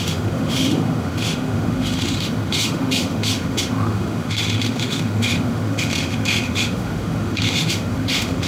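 Vintage 5/8 straight razor scraping through lathered stubble in short strokes: a faint, irregular series of quick rasps, one after another.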